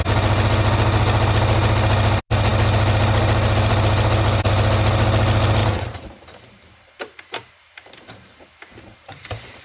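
Electric sewing machine stitching steadily at speed through batik fabric fused to wadding, sealing the edges of the pieces. It stops abruptly about five and a half seconds in, leaving a few light clicks and handling sounds as the piece is turned.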